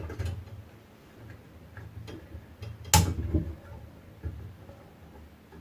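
Glass neon tube being clicked into the sign's tube supports: a few soft clicks and taps, with one sharp click about three seconds in.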